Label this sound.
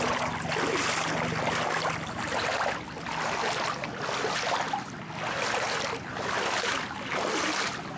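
wading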